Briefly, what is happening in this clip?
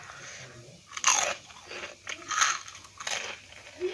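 Soft wet sounds of fingers mixing dal and rice on a steel plate.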